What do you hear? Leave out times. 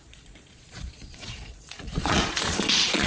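Hands squeezing and kneading a large batch of thick, glossy slime: sticky squishing with crackling, clicking pops. The sound comes in bursts.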